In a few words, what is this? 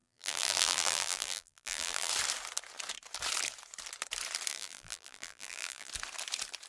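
candy wrapper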